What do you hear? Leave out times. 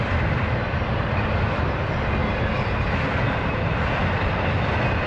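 Double-stack intermodal freight train's container well cars rolling past: a steady rolling noise of steel wheels on rail, heaviest in the low end.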